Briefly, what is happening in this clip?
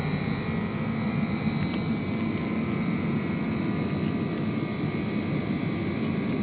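Refrigeration condensing unit with an inverter-driven compressor running: a steady hum with a thin, high, constant whine over it.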